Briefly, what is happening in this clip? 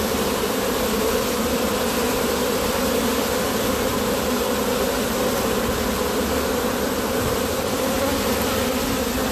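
Honeybees buzzing at close range around a hive entrance.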